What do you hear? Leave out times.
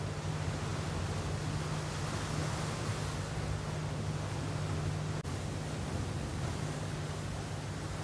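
Steady low hum of a large container ship's engines heard across the water, at two low pitches, over a constant hiss of wind and sea.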